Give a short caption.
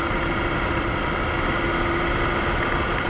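Yamaha DragStar Classic's V-twin engine running steadily while cruising, mixed with wind and road noise.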